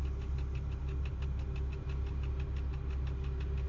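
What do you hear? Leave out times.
Steady low rumble inside a freight locomotive's cab on the move.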